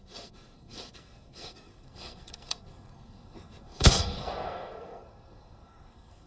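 A single gunshot about three and a half seconds in: one sharp, loud crack that rings out and dies away over a second or so. Before it, a few faint, evenly spaced rustles.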